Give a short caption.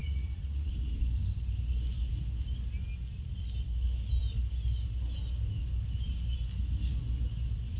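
Steady low rumble of wind on an outdoor nest camera's microphone.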